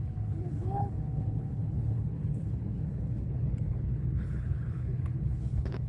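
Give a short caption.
Car driving along a road, heard from inside the cabin: a steady low engine and tyre rumble.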